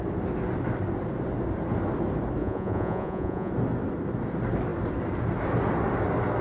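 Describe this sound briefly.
Onboard running sound of a Keio 8000 series electric train with a Hitachi SiC VVVF inverter.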